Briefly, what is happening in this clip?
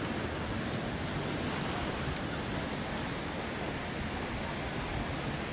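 Steady wash of ocean surf on a sandy beach, mixed with wind buffeting the microphone.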